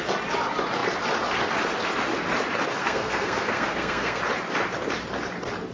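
Audience applauding, a steady dense clapping that tapers off near the end.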